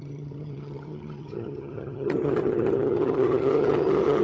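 Honda Pioneer 1000-5 side-by-side's parallel-twin engine, running quietly at first, then speeding up about two seconds in and staying loud, its pitch slowly rising. A few sharp knocks and rattles come from the cab on the rough trail.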